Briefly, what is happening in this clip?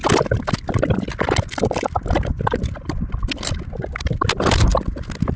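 Irregular knocks, taps and scrapes of hand work fitting Styrofoam insulation boards, mixed with footsteps on the concrete roof slab.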